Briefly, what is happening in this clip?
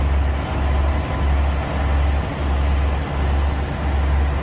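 A ferry's engine drones steadily.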